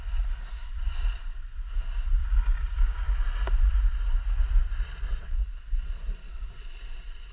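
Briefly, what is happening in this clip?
Wind buffeting the microphone of a skier going downhill, over the hiss and scrape of skis sliding on snow.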